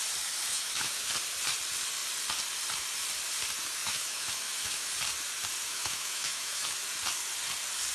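Diced chicken and onions frying in coconut oil in a hot non-stick pan: a steady sizzle with scattered short crackles.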